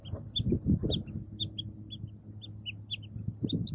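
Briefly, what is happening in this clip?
Mallard ducklings peeping and the hen's soft clucking, short calls in quick runs of several notes.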